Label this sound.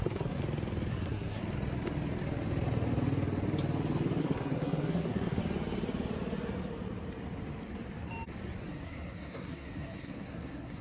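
fire engine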